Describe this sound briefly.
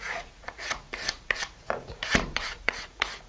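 Sandpaper rubbed by hand over the wooden nose of a model rocket glider's fuselage boom, rounding off its leading edge: a run of quick back-and-forth rasping strokes.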